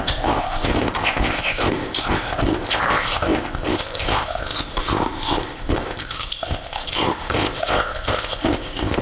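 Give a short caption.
Hard clear ice being bitten and chewed: a dense, continuous run of sharp crunches and cracks.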